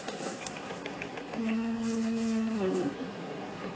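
Light clicks and scrapes of a metal soup can being turned over in the hand, followed in the middle by a woman's long hummed 'mmm' while she reads the label.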